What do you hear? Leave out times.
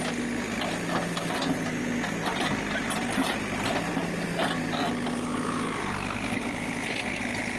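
Caterpillar backhoe loader's diesel engine running steadily under hydraulic load as the arm digs out and shakes a tree stump, with scattered knocks and cracks of roots and soil.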